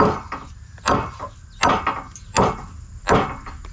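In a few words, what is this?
blows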